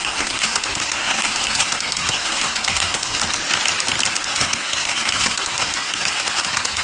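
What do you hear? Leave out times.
HO-scale model trains running over a model truss bridge on Kato Unitrack: a fast, continuous clatter of small wheels on the track over a steady rushing hiss.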